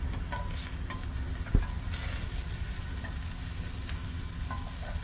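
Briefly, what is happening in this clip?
Food sizzling and frying on a small camp griddle, a steady hiss. A few light utensil clicks.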